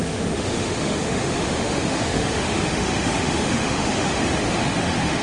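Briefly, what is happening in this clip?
Steady rushing noise of Lake Superior surf breaking on the beach, mixed with wind on the microphone.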